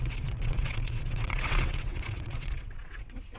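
Steady low rumble of a moving car, with a person's voice briefly near the end; the sound cuts off abruptly at the very end.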